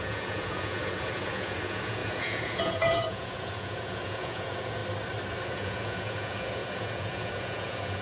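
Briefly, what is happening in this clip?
A steady mechanical hum with a few short knocks.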